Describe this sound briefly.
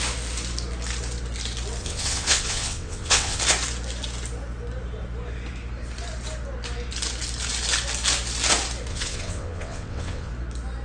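Trading cards being handled and sorted into stacks.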